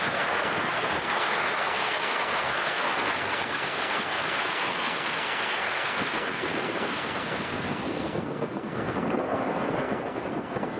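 A Ford Falcon's tyres ploughing through floodwater on the road, a steady rushing hiss of spray. About eight seconds in, the hiss thins out and drops a little.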